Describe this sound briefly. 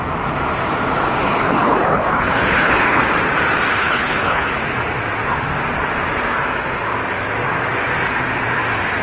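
The twin Rolls-Royce BR710 turbofans of a Gulfstream G550 at taxi power.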